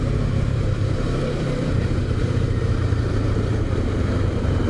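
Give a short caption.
Honda CBR250RR's 250 cc parallel-twin engine through an SC-Project aftermarket exhaust, heard from on the bike while riding.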